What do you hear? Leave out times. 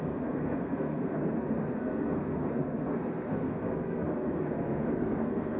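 Shin-Keisei car 252, a nose-suspended-drive (tsurikake) electric train, running along the track. Its wheels make a steady running noise on the rails, under a faint, steady hum from the traction motors and gearing.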